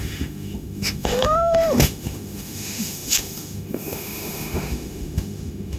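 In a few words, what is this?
cat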